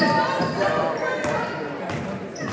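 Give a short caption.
Indoor basketball game: a ball bouncing on a hardwood gym floor, amid indistinct shouts and chatter from players and spectators, with short high squeaks and the echo of a large gym.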